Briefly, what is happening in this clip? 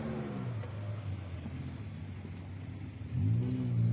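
Suzuki Jimny 4x4 engines revving on a dirt trail.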